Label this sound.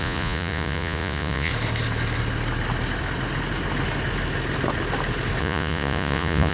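vehicle engine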